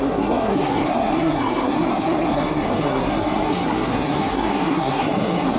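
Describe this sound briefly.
Madrid Metro Line 6 train running into the station from the tunnel, its wheels and motors loud throughout.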